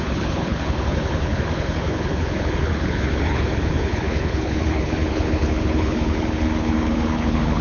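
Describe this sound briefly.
Ocean surf breaking and washing up the sand, a steady rush with a heavy low rumble.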